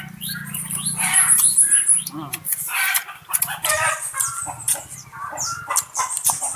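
Chickens clucking in a string of short calls, with a high chirp about a second in.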